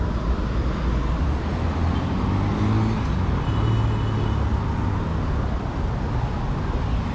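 City road traffic: cars and other motor vehicles driving past, a continuous low engine and tyre rumble.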